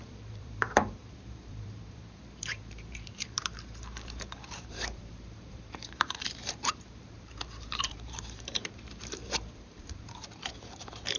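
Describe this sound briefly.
Clear blue jelly slime squeezed out of a soft plastic cup into a glass bowl: irregular squishing, crackling and clicking as the slime and its container are handled.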